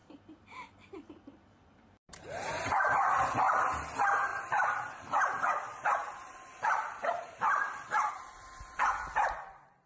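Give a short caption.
A husky-type puppy yipping faintly a few times.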